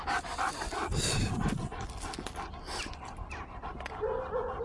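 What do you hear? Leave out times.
Large Presa Canario dog panting.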